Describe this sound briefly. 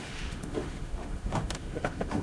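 Wind buffeting the microphone over a boat on choppy water, with water slapping against the hull and scattered short clicks and knocks.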